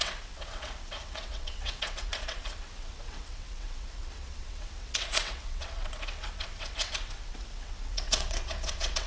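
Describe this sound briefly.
Socket ratchet clicking as the Torx bolts of an aluminium handlebar clamp are driven in, in long runs of rapid clicks.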